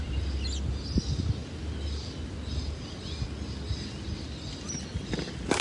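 A cricket bat strikes the ball once with a sharp crack near the end, after a few seconds of birds chirping faintly in the background.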